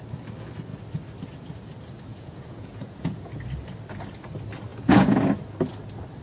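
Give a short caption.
Rummaging through a storage shelf: faint scattered clicks and rustles of things being moved about.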